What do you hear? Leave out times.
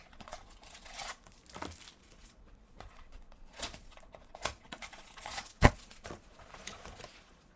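A cardboard box of 2015-16 Panini Absolute Basketball trading cards being torn open by hand and its plastic-wrapped packs handled: tearing, rustling and plastic crinkling with many small clicks and taps.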